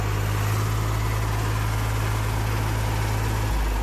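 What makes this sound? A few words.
tractor engine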